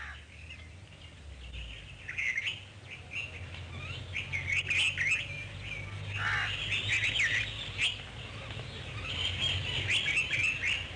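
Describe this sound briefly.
Many birds chirping and calling, short chirps and downward-sweeping calls one after another, over a steady low hum.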